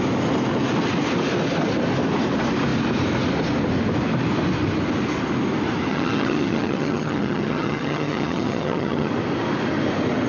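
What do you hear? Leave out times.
Double-stack intermodal freight train's well cars rolling steadily past close by: a continuous rumble of wheels on rail.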